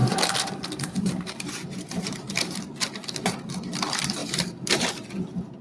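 Crackly paper wrapper of a 1989 Bowman baseball card pack being torn open and crinkled by hand, a dense run of rapid crackles that stops about five and a half seconds in.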